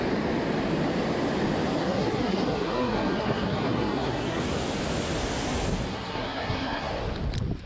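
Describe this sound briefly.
Fast-flowing mountain stream crashing down a rocky waterfall: a steady, loud rush of white water. Wind buffets the microphone, adding a low rumble.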